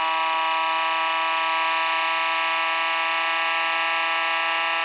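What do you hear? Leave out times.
24-volt DC oil transfer pump's electric motor running steadily with a loud, even whine, the pump turning dry with no hoses fitted.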